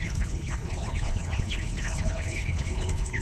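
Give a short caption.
A large flock of 27-day-old broiler chickens clucking and peeping at once, many short overlapping calls, over a steady low hum.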